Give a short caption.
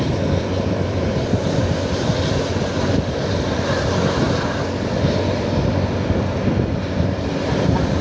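Heavy wind rush on the microphone of a moving motorcycle, over the steady drone of engines, while the rider follows a bus along the highway.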